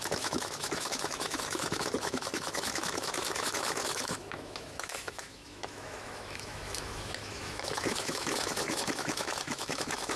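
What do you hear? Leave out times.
Raw eggs sloshing inside a capped plastic bottle shaken hard by hand to mix them.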